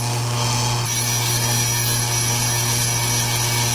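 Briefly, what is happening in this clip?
Delta 8-inch bench grinder running at full speed with a steady hum, while a small chrome-plated metal part is ground against the spinning wheel, adding a continuous hissing grind.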